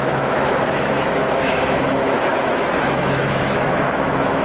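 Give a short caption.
Air-Glaciers turbine helicopter's rotor and engine running loud and steady, the low drone shifting slightly in pitch now and then.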